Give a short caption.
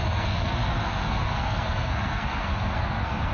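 Steady outdoor rumble with an even hiss over it, unbroken and without distinct events.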